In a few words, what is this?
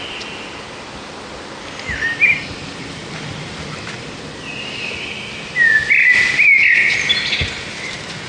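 vulture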